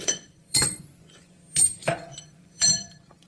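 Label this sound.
plastic part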